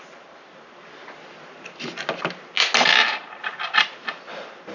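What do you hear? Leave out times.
Irregular clicks and rattles of plastic parts and small metal hardware as a Stanley chainsaw's engine housing is worked on by hand, coming in several short clusters.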